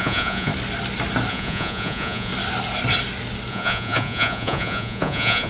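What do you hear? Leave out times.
A butter and quinoa-flour roux sizzling in a saucepan while a spoon stirs it, scraping around the pan bottom in repeated strokes.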